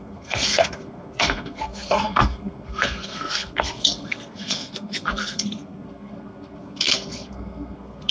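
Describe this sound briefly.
Chipboard and paper with adhesive sheets being handled and laid down on a cutting board: irregular rustles and slides, broken by several sharp taps and clicks.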